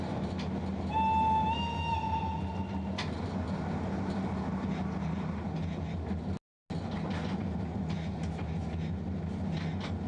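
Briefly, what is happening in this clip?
Cab noise of a DB class E10 electric locomotive under way: a steady running hum with rail noise and faint wheel clicks over the rail joints.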